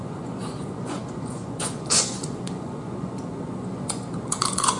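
Close-miked mouth sounds of eating boiled blue crab: wet smacks and clicks, a couple about two seconds in and a quick cluster near the end.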